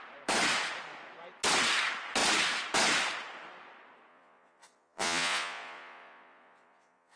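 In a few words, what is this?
gunshot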